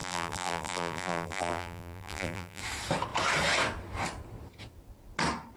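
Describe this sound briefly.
Corrugated cardboard of a flat-pack box being worked open by gloved hands: a quick run of about six scraping rubs.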